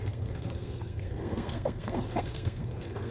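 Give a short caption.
Small dogs moving about on a tile floor.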